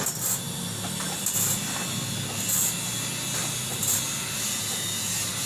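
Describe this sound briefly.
Arc welding.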